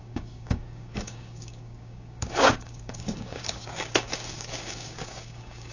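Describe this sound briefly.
Packaging crinkling and tearing as a trading-card box and pack are opened by hand, in two bouts of rustling separated by a short pause, over a steady low hum.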